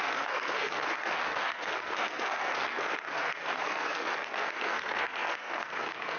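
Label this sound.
applause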